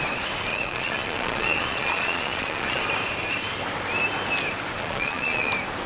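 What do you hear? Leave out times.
Steady rush of water and waves in a harbour, with some wind.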